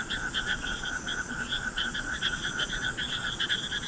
Thungabadra River, Hampi
India, Karnataka, Hampi, frogs